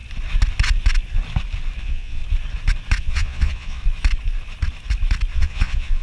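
Fat bike being pedalled uphill through soft sand: irregular knocks and rattles from the bike, about one or two a second, over a steady low rumble.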